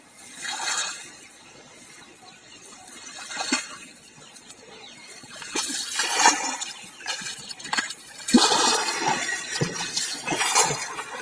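Shallow muddy water sloshing and splashing as a fishing net is pulled through it. The sound comes in scattered bursts at first, then grows louder and more continuous from about eight seconds in.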